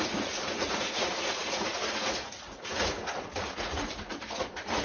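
Crinkly plastic bag rustling and crackling as hands rummage in it and handle it: a dense, continuous run of small crackles.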